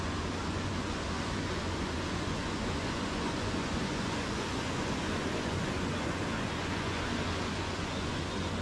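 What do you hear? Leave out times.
Small waves breaking and washing up a sandy beach.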